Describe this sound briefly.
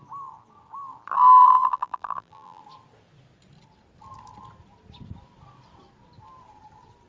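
Zebra dove (perkutut) cooing.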